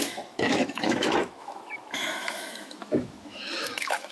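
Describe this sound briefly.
Handling noises as a pike is held and moved about in a boat: scraping and rustling in irregular bursts.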